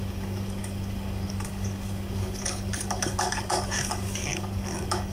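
Screwdriver working the screws of a car amplifier's speaker terminal block, with a run of small, sharp metallic clicks and scrapes in the second half. A faint steady low hum sits underneath.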